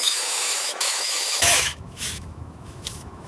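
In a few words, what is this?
chainsaw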